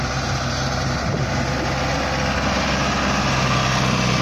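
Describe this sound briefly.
Tractor engine running steadily while it pulls a loader wagon that is gathering cut grass from the swath.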